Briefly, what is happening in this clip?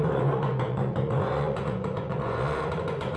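Motovespa ALX Vespino moped's small two-stroke single running loud and raw through an exhaust with its baffles removed, revved up and down over and over.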